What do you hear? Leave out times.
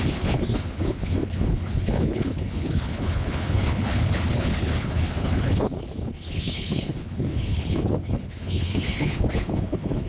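Freight cars rolling past close by, their steel wheels clattering steadily over the rails.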